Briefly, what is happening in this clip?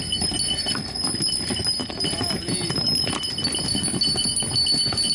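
Donkeys' hooves clopping on stone steps as they file close past, with bells on their tack jingling steadily.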